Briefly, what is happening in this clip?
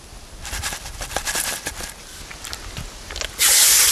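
Chicken pieces sizzling in hot oil in a kazan.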